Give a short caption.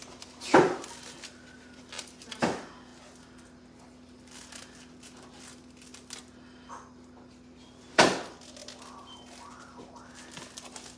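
A kitchen knife being handled and a plastic-wrapped pack of ground beef being cut open. Three sharp knocks of the knife, well spaced, come between faint crinkling of the plastic wrap. A steady low hum sits under it all.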